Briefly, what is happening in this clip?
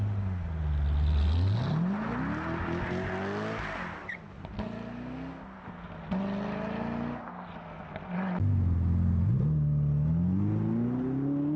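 Several sports cars accelerate hard one after another, abruptly edited together. Each engine revs up in rising sweeps through the gears.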